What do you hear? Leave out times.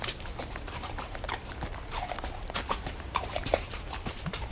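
A horse's hooves clopping on the trail in an irregular run of sharp knocks, over a steady low rumble.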